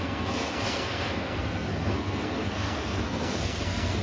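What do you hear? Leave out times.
Muscle cars and hot rods driving past slowly, with a steady deep engine rumble and a few louder swells as individual cars go by.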